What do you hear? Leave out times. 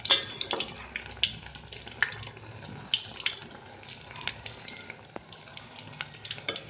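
Potato slices in gram-flour batter deep-frying in hot oil.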